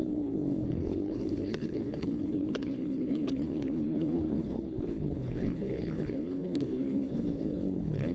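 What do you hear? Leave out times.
Several motocross bike engines revving up and down over one another as the bikes race round the track, with a few short sharp clicks among them.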